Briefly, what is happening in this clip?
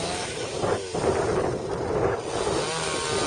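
Petrol chainsaw cutting through a log.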